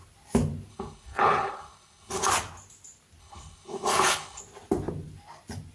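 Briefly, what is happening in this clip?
Kitchen knife slicing a peeled raw potato on a plastic cutting board: a series of separate cuts at an uneven pace.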